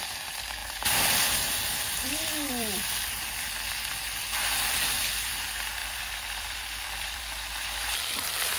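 Blanched chicken leg pieces dropped into hot oil in a wok over a wood-fired camp stove, frying with a loud, steady sizzle. The sizzle jumps louder about a second in, as the chicken goes into the oil.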